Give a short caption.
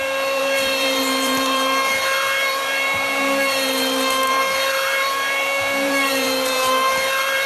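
Handheld electric planer spinning up with a rising whine.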